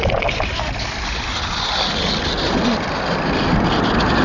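Wind rushing over the microphone and tyre noise while riding a bicycle, slowly growing louder, with a few quick clicks right at the start.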